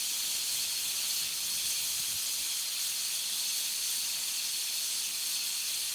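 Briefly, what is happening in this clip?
Steady hiss of air escaping from a large 20.8R38 tractor-tyre inner tube, which shrinks slightly as it slowly deflates.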